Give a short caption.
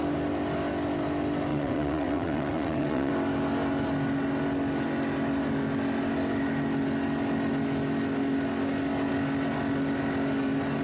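Motorboat engine running steadily under way, heard from aboard.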